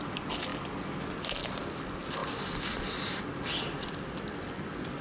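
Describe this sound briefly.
Close-up biting and chewing of fried chicken.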